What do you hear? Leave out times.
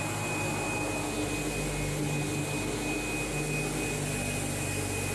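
2015 Windsor Versamatic VS18 commercial upright vacuum running steadily while pushed back and forth over carpet.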